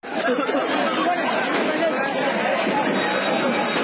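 A crowd of many people talking and calling out at once, with one sharp crack about two seconds in.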